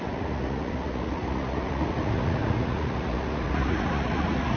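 City street traffic noise: a steady low rumble of passing cars, with wind buffeting the microphone.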